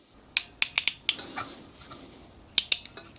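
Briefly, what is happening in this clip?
Hand crimping tool working on small metal wire terminals.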